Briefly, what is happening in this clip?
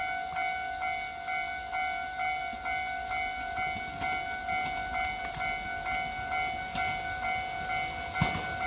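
Level crossing warning bell ringing in an even, repeating pulse.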